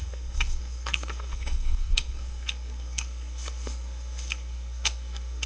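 Chewing with scattered small clicks, and soft knocks about one second and one and a half seconds in as a cup-noodle container and chopsticks are handled and set down on a plastic lunch tray, over a steady low hum.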